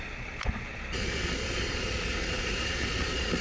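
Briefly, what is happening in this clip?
Military cargo truck engine running as a steady low rumble.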